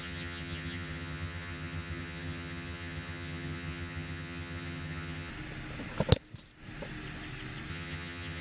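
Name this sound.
football kick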